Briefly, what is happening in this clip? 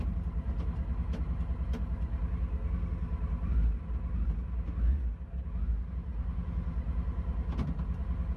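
Motorcycle engine in a race car idling.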